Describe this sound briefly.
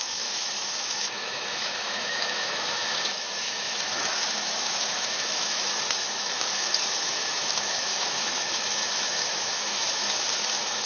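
Pieces of black-pork shoulder rack sizzling steadily on a hot tabletop grill plate.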